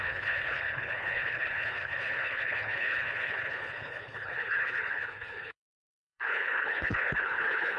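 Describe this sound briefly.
Motor scooter ridden along a wet street: steady engine and road noise with the hiss of tyres on wet tarmac.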